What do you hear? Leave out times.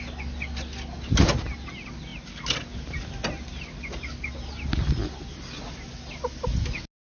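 Backyard chickens clucking.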